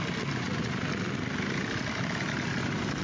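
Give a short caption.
Trials motorcycle engine running at low revs, its pitch wavering up and down with small throttle changes.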